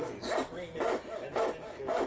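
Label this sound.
hand saw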